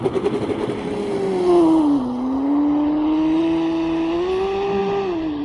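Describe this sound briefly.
Pro Boat Blackjack 42 RC catamaran's brushless electric motor whining at speed.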